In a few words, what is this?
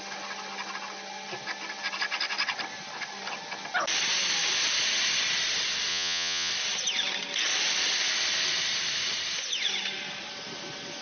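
miter saw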